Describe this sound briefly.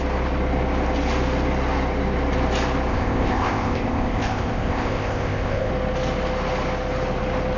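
Ready-mix concrete truck running steadily as wet concrete slides down its chute, with occasional scrapes and knocks from shovels and screed boards working the concrete.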